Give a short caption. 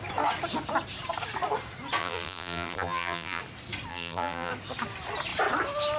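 A flock of Aseel chickens clucking and calling.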